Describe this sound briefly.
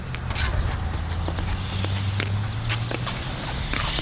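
Ball hockey sticks clacking against a ball and the plastic tile floor during stickhandling, scattered sharp clicks over a steady low rumble.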